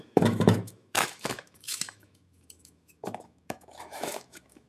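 Large scissors snipping open a toy's packaging: a string of short, sharp snips and clicks mixed with the rustle of the package being handled.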